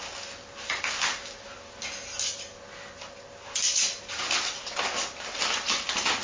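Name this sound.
paper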